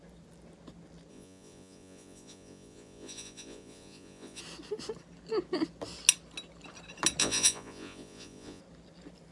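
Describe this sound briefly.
Someone eating noodles with a fork: quiet chewing.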